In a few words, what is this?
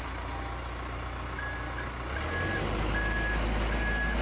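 backhoe loader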